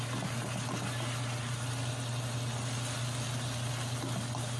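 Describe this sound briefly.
Soybean sprouts and pork stir-frying in a wok: steady sizzling with occasional clacks and scrapes of wooden spatulas, over a loud steady low hum.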